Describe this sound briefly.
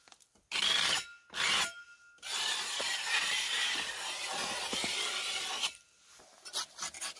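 Packed snow being scraped and swept off a wooden beam in repeated rubbing strokes.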